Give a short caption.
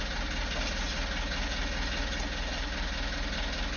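An engine running steadily at idle, a constant low hum.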